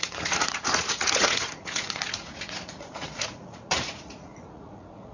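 Crinkling and rustling of wrapping being pulled off a glass by hand, with a single sharp knock a little over three and a half seconds in.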